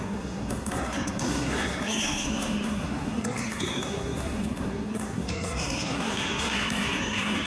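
Table tennis ball struck back and forth in a rally, a run of sharp clicks off the bats and the table, over steady hall background noise.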